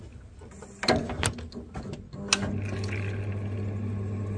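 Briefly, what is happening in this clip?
Vaillant combi boiler's diverter valve actuator humming steadily as its motor drives the spindle, which has just been refitted into the valve, with a few light clicks.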